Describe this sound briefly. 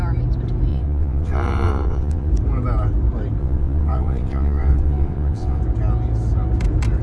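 Steady low road and engine drone inside a Chevrolet truck's cab at cruising speed.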